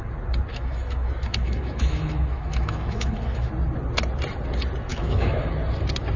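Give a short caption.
StarLine car alarm wiring and plastic connectors being handled and fitted: scattered small clicks and rustles, over a steady low hum.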